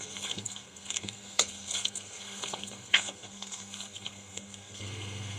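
Wheat-flour dough being kneaded by hand in a steel bowl as oil is worked in: faint squishing and patting with a few sharper clicks. Near the end it gives way to a quiet steady hum.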